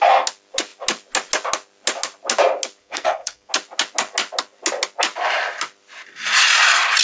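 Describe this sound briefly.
Small metal magnetic balls clicking as they snap together, in quick runs of clicks, alternating with stretches of scraping and rattling as strips and chains of balls are slid across the table and pressed into place.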